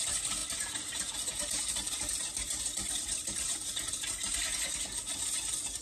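Wire whisk beating a thin, watery sauce in a stainless steel mixing bowl: a fast, steady run of clicking and scraping as the wires hit the metal.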